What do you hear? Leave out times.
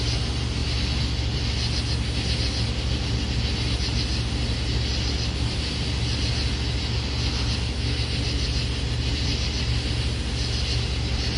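Night insects chirping in an even, pulsing rhythm over a constant low hum.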